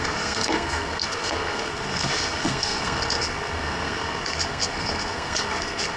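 Card flower petals handled and pressed into place by fingers: soft rustling and light scratching, with a sharp tap under a second in and another near the end.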